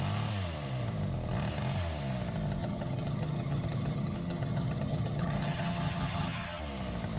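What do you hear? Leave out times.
Poulan 2000 two-stroke chainsaw engine running after a carburetor rebuild.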